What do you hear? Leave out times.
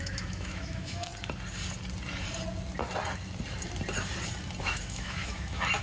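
Spatula scraping and knocking on a nonstick frying pan as the hot fried coconut and dal tempering is pushed out into the pot, with a light sizzle.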